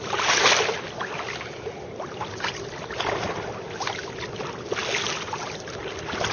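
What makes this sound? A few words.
waves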